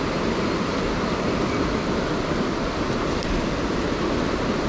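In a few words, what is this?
river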